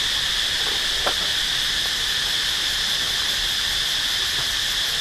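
Steady insect chorus: a constant high-pitched drone.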